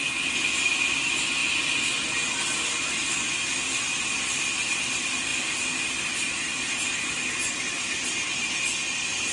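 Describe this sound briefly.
Horizontal trolley sawmill running with a steady high whine as it saws a log.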